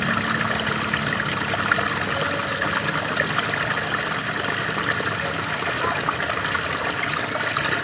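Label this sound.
water pouring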